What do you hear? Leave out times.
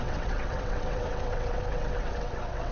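A few clicks.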